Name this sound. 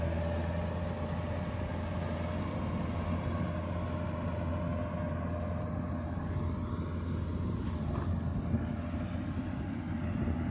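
combine harvester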